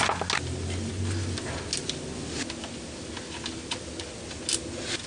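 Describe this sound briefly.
Scattered small metallic clicks and taps from transmission oil pan bolts being unthreaded and handled.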